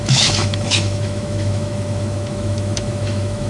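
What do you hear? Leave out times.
A marker writing on a board: a few short scratchy strokes.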